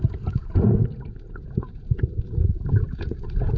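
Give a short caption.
Muffled water sloshing and bubbling around a swimming spearfisher, with many irregular surges and splashes.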